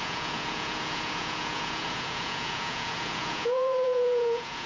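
Backhoe's engine running steadily. About four seconds in, a single held tone, falling slightly, sounds for under a second, louder than the engine.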